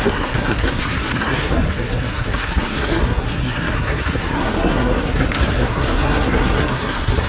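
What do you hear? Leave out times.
Mountain bike rolling down a dirt trail, with wind buffeting the camera microphone and the rattle of the bike over rough ground.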